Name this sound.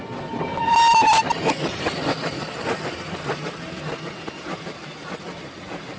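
steam locomotive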